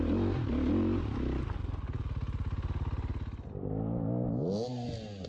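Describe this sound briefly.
Dirt bike engine running hard and steady under load on a trail.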